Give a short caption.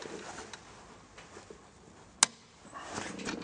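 Scattered clicks and knocks from hands and the camera moving over the control panel of a gas-turbine ground power unit.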